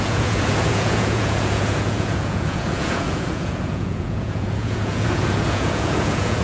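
Small waves breaking and washing up a sandy beach, the surf swelling and easing every few seconds, with wind buffeting the microphone and a steady low hum underneath.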